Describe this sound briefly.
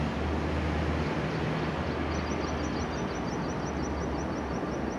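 Steady rumble and hiss of a WAP-1 electric locomotive and its passenger coaches rolling slowly around a curve.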